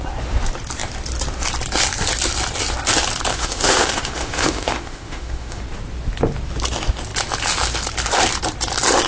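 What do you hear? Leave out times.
Foil wrappers of Topps baseball card packs crinkling and being torn open by hand, in irregular bursts.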